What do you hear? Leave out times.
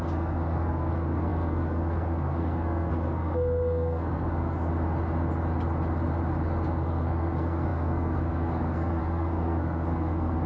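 Steady drone of a Boeing 737's turbofan engines and airflow heard inside the passenger cabin in flight, with a constant low hum.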